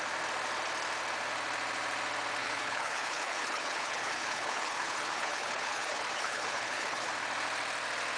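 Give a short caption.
Deutz F3L912 air-cooled three-cylinder diesel of a Ditch Witch 5110 trencher tractor running, its engine note stepping up and down a few times.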